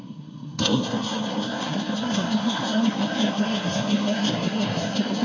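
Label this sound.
engine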